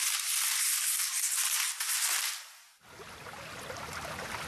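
Leaves and brush rustling unevenly with small crackles for nearly three seconds, then stopping. About three seconds in, a faint flowing stream begins and slowly grows.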